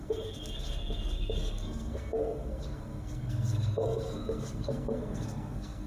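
Marker pen writing on a whiteboard: an irregular run of short taps and scrapes as words are written out.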